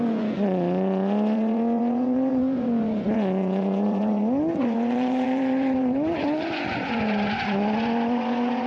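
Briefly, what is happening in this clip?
Drift car engine revving hard through a tandem drift lap.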